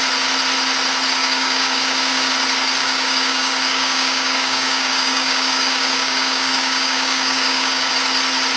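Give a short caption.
Metal lathe running under power, its tool cutting along a turning metal bar with a steady hum and hiss of cutting.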